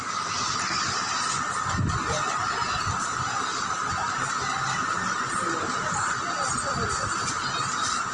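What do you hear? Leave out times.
A metal spoon stirring and scraping dry semolina and sugar around a nonstick kadai as the mixture dry-roasts on the stove.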